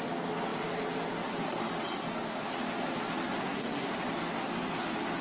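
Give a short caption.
Steady machine hum and hiss, even in level throughout.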